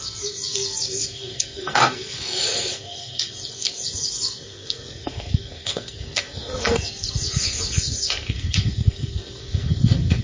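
A bird singing a short phrase of quick, repeated high notes three times, over close mouth clicks and chewing as pieces of boiled buffalo skin are eaten.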